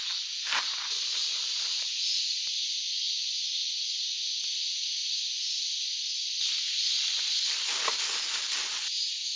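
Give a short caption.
A steady, high, hissing buzz from a summer forest insect chorus.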